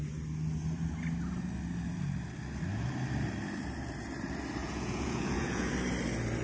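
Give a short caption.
Four-wheel-drive vehicle's engine running on soft sand, its note rising and falling a few times.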